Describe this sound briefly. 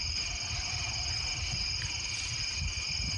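Night insect chorus: crickets trilling steadily at several high pitches at once, over a low rumble.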